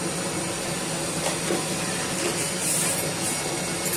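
Steady kitchen hum and hiss with a few light clicks about one and a half, one and three-quarter and two and a half seconds in, as salt is shaken from a plastic container into a kadai of hot oil.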